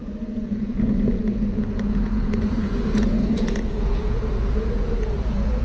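Ride noise from a camera travelling along a paved path: wheel rumble and wind buffeting with a steady low hum, a higher hum that wavers up and down, and a few sharp rattling clicks about halfway through.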